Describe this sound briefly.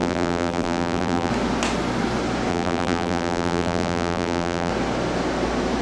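Steady fan-like hiss with a low hum, like a room fan or air conditioner running.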